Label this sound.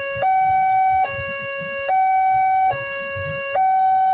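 level crossing alarm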